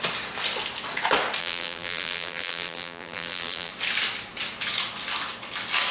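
Plastic fruit snack pouch being handled and opened, crinkling and crackling irregularly, with one sharp knock about a second in.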